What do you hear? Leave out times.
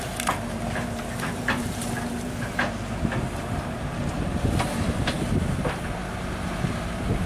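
Sumitomo 265 tracked excavator working wet soil, its diesel engine running steadily, with scattered sharp knocks and clanks.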